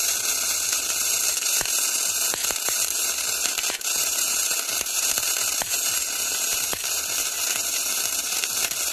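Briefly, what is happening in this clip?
Steady crackling hiss of a semi-automatic (MIG) welding arc from an EENOUR MIG120L 100-volt welder laying a continuous bead.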